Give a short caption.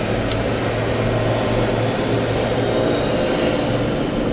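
Car engine, heard from inside the cabin, pulling away from a stop.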